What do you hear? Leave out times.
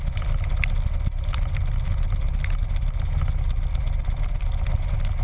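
Harley-Davidson V-twin motorcycle engine running with a steady low rumble, mixed with wind noise.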